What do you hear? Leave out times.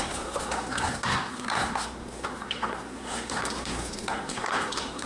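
Plastic dog puzzle toy pieces clicking and clattering on a hard floor as two bull terriers nose at the sliding covers to get the treats. The knocks come irregularly.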